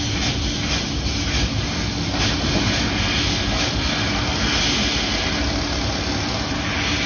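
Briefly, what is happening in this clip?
Laser cutting machine cutting aluminium sheet.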